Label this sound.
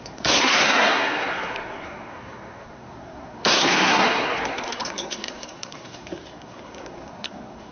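gunshot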